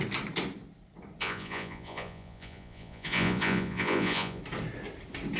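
Metal clicks and rattles from a lock pick worked down the side of a euro cylinder lock in a metal security screen door, fishing for the cam to flick it up to the 12 o'clock position so the cylinder can come out. A few sharp clicks come early, and a cluster of rattling knocks comes about halfway through.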